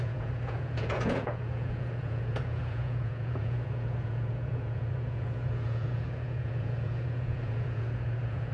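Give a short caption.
Kitchen handling sounds.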